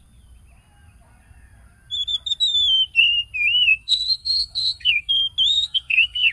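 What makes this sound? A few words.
songbird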